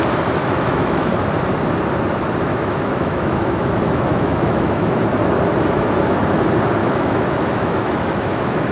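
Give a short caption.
Ocean surf breaking and washing up over the sand: a steady rush that swells and eases slowly with the waves.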